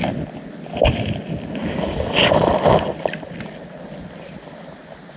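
Water sloshing and gurgling, heard underwater through a camera housing, with a few sharp knocks; the loudest knock comes about a second in, and a second cluster follows about a second later.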